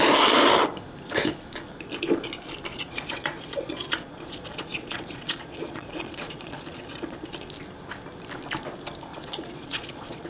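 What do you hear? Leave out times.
Close-miked eating of instant ramen.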